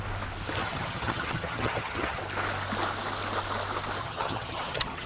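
Water lapping and trickling against a yacht's hull, over a steady low hum, with a few faint clicks.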